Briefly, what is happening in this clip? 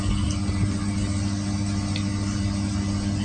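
A steady low hum, with a few faint scrapes and ticks of a metal spatula stirring grated coconut and palm sugar as they dry-roast in a frying pan.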